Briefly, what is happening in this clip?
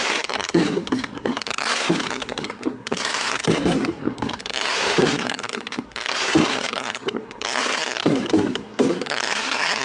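A fireworks battery firing shot after shot.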